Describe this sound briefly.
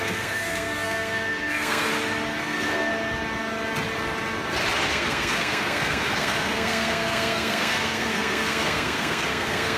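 Fully automatic horizontal hydraulic baler running.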